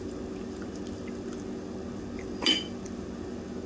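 Tea pouring in a stream from a porcelain teapot into a glass cup, with one sharp, ringing clink of china or glass about two and a half seconds in.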